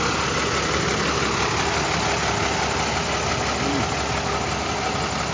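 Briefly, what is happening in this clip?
International flatbed tow truck's diesel engine idling steadily.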